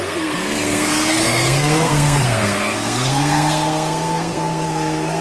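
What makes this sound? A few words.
drift car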